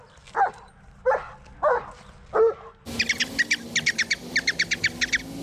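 A dog barks five times in the first half, each bark about two-thirds of a second apart. After that comes a fast run of short, high-pitched chirps over a low steady hum.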